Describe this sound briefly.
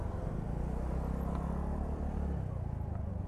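TVS Ntorq scooter being ridden: a steady low engine and road rumble.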